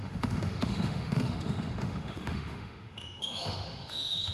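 Basketball bouncing on a gym floor, a run of sharp thumps, with voices in the hall and high squeaks over the second half.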